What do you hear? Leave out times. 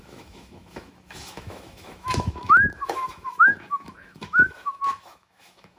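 Labrador retriever puppy chewing and crunching a plastic bottle, giving irregular crackles and crinkles of plastic.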